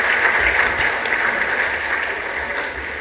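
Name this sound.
applause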